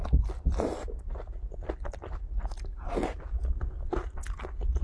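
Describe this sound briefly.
Close-miked eating of fried dough sticks (youtiao) and soup-soaked pieces: continual chewing and biting with crisp crunching and wet mouth sounds.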